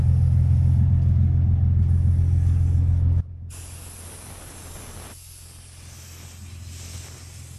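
Vehicle engine droning steadily inside the cab until a sudden cut about three and a half seconds in. Then a steady hiss of air escaping from a tire valve as the tires are aired down for the trail.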